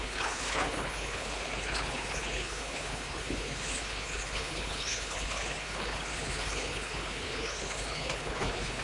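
Several 1:10 electric RC touring cars racing round the track, their motors giving high whines that rise and fall in pitch as the cars pass, over a steady hiss.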